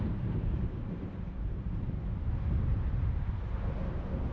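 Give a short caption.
Wind buffeting a GoPro action camera's microphone on a moving bicycle: a steady low rumble of wind noise.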